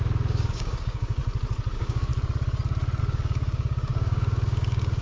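Yamaha motorcycle engine running at low speed with a steady, even throb while riding on a rough dirt road. It eases off about half a second in and picks up again shortly after.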